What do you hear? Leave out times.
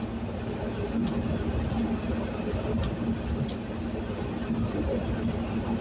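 Heavy rain falling on a vehicle's roof and windshield, heard from inside the cab, with a steady low hum underneath and single drops ticking sharply on the glass now and then.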